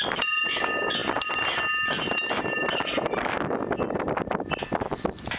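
Metal bell in a swinging yoke on top of a post being rung over and over, its clapper striking about twice a second with a ringing tone that carries between strokes. The ringing is fullest in the first half and thins out later, over steady outdoor noise.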